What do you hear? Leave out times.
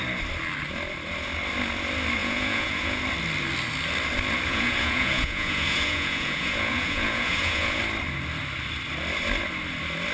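Motocross bike engine revving up and down repeatedly as it is ridden hard round a dirt track, heard close up from a camera on the bike.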